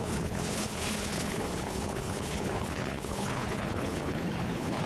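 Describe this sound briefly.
DJI Phantom 2 quadcopter's motors and propellers running in flight, heard from its onboard camera, mixed with wind noise on the microphone.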